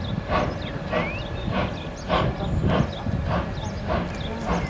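German Reko 01.5 express steam locomotive 01 519 working toward the listener, its exhaust beating in a steady rhythm of roughly one and a half to two strong chuffs a second. Birds chirp over it.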